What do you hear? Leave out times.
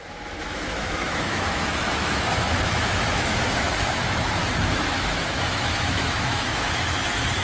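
Lionel O-27 model trains running on three-rail tinplate track: a steady rumble of metal wheels on rail with motor hum.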